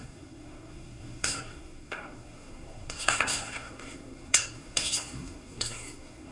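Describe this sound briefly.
Metal spoon scraping grated cheese out of a small ceramic bowl into a ceramic mug: irregular clinks and taps of metal on ceramic, about a dozen.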